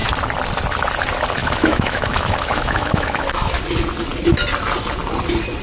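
Capsicum and tomato curry gravy bubbling at a boil in an iron kadai, with a metal spatula stirring it and knocking against the pan three times, the loudest a little past the middle.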